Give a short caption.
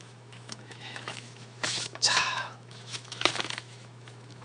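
Folded brown kraft paper being handled and unfolded by hand.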